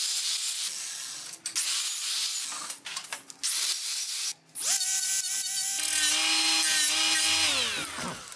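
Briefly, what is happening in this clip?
Milwaukee portable bandsaw cutting a small round metal plate, in several short stretches with hard breaks between them and a steady motor tone under the cutting.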